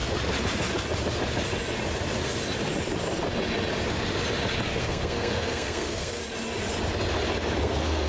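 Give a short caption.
Covered hopper cars of a Norfolk Southern grain train rolling past at close range, wheels and trucks running steadily over the rails.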